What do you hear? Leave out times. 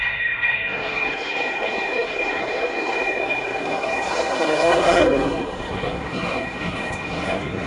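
Amtrak Cascades passenger train's air horn blowing at a grade crossing over ringing crossing bells.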